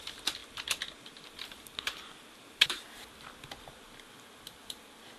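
Computer keyboard and mouse clicks: scattered, irregular key taps and clicks while a file name is typed, with one sharper click about two and a half seconds in.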